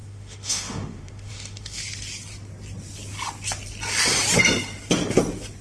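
Heavy upholstery fabric being pulled and smoothed by hand on a sewing table: irregular rustling and brushing, loudest around three and a half to five and a half seconds in, over a steady low hum.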